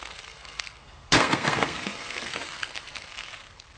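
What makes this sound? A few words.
shotgun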